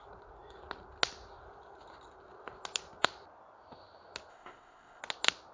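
Campfire crackling: scattered sharp pops at uneven intervals over a faint steady hiss.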